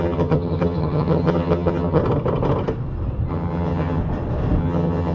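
Roller coaster lift hill clattering with rapid clicks as the chain pulls the train up. About three seconds in the clatter stops, and the train crests and rolls on with a steady rumble of wheels on the steel track.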